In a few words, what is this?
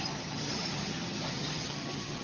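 freight train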